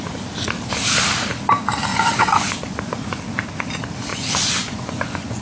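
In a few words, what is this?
cookware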